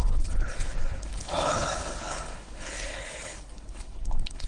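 Chopsticks working saucy spaghetti in a pan, with wet squishing sounds, a low thump at the start and a loud breathy rush of air lasting about two seconds in the middle, like a sharp breath or blowing on the hot noodles.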